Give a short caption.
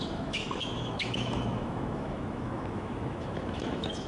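Tennis ball struck by rackets and bouncing on a hard court during a rally, with short sneaker squeaks.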